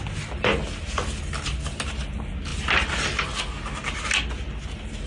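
Pages of a picture book being turned and handled: several short paper rustles and taps, the sharpest under half a second in.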